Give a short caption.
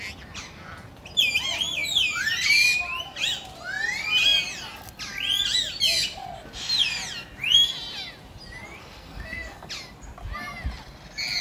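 Many short, high chirping calls, repeated and overlapping throughout, each rising and falling in pitch.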